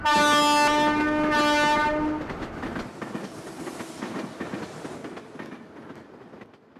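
A train horn sounds one long blast of about two seconds. Then the rumble and clatter of passing rail coaches fades away and cuts off suddenly just before the end.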